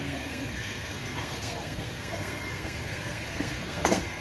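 Electric hair clipper buzzing steadily as it is run over a nearly bald scalp, shaving the head down to the skin. A short louder noise cuts in about four seconds in.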